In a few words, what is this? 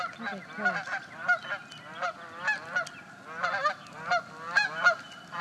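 goose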